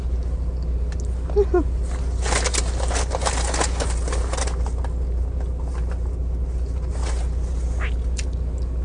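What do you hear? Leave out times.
Chewing and biting a burger close to a clip-on microphone, small wet clicks throughout.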